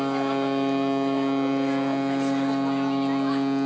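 A ship's horn sounding one long, steady blast, with a low, deep tone.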